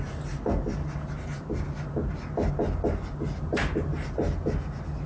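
Dry-erase marker writing on a whiteboard: a run of short, irregular strokes, with one sharper tap a little under three and a half seconds in.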